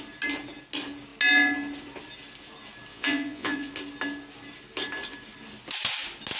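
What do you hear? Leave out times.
A steel spoon scraping and clinking against a dry metal kadai while stirring dried black nightshade berries that are being roasted without oil, in irregular strokes with a faint ring from the pan.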